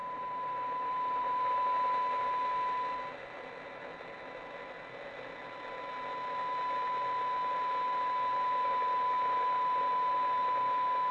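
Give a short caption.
Cobra 200 GTL DX CB radio receiving a weak FM test signal: a steady 1 kHz test tone over receiver hiss from its speaker.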